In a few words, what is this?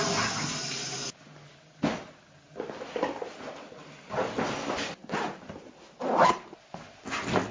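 water tap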